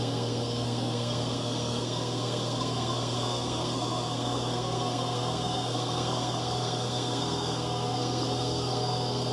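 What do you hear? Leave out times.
Cabin drone of a 1993 Velocity S-FG's 180 hp pusher piston engine and propeller in steady flight: a constant low hum with even overtones and a rushing noise over it, unchanging in pitch and level.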